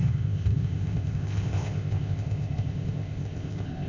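Side-by-side utility vehicle's engine running steadily as it drives along a dirt trail, its pitch rising slightly near the end.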